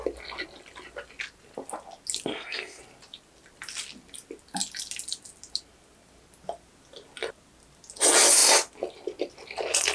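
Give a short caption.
Jajang ramen noodles slurped in four loud sucking bursts.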